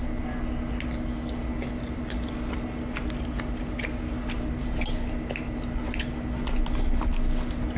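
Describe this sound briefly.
Close-miked chewing and mouth sounds of eating deep dish pizza, with small sharp clicks of a fork.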